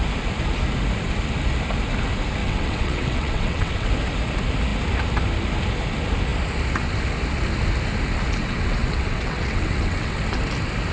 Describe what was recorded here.
Traffic Sound, Standing estuary, The sound of water, Angler, Running sound, Bicycle through, Environmental sounds, Binaural recordings